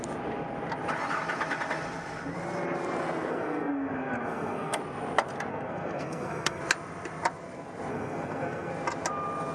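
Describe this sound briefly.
Airport belt loader's engine running while it is driven.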